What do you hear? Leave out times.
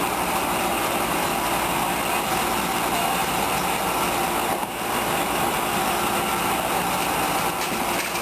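Small engine of a hydraulic rescue-tool power unit running steadily.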